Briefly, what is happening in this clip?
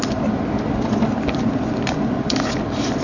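Trading cards being handled by hand: light rustling, with a few short clicks and taps as cards are moved and set down, over a steady low hum.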